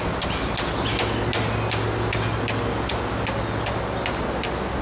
Hambleden, Henley-on-Thames, UK - The Peace and Tranquility of Hambledon Graveyard
The wind was up, the Copper Beech was fluttering in the breeze and the Jackdaws nesting in the bell tower were chattering to their young. The St George flag of England was fluttering in its self-importance and its lanyard flapped and clacked in rhythmic accompaniment. Sony M10 Rode Videomic Pro X with custom fluffy.
21 May 2017